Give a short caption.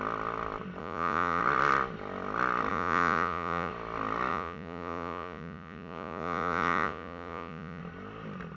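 Suzuki RM-Z250's four-stroke single-cylinder engine under way on a dirt trail, its pitch rising and falling repeatedly as the throttle is worked through the gears.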